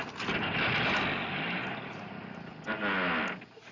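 Plastic toy dump truck loaded with rocks pushed over stones and gravel, its wheels and load crunching and rattling, with a low engine-like hum that rises and falls.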